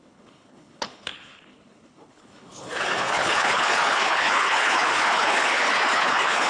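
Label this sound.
applause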